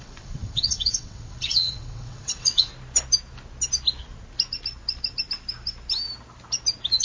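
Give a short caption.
Caged songbirds, a European goldfinch and a canary, singing: quick twittering chirps mixed with several long, fast trills, in bursts with short pauses between.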